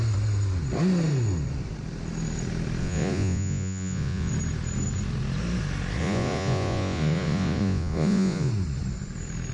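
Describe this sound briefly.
BMW motorcycle engine revving up and down as the bike is ridden, its pitch climbing and dropping again and again through throttle and gear changes, over a steady rush of wind and road noise.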